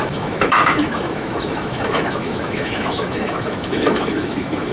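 Steel C-clamp being set against a truck frame rail and screwed tight: faint metal ticks and clicks, a short scrape just under a second in, and a sharp click near the end.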